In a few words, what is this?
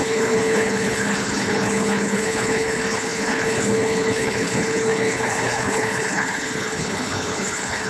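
vacuum cleaner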